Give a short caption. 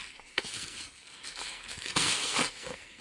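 Plastic bubble wrap crinkling and rustling in several short bursts as it is handled and unwrapped.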